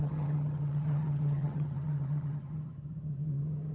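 The GM 502 cubic-inch big-block V8 crate engine of a 1971 Chevelle convertible running steadily while cruising, heard from inside the cabin. About two and a half seconds in it eases off, and its note drops a little and gets quieter.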